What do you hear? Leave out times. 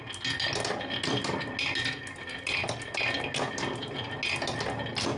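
Marbles rolling and clattering through a wooden marble run, with many quick clicks and knocks as they circle a wooden funnel dish, drop through holes and hit the wooden track pieces.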